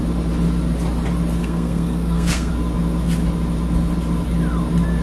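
Steady low hum of a running kitchen appliance motor, with a couple of faint light clicks.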